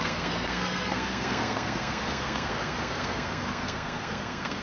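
Steady low rumble with an even hiss of background ambience, without distinct events.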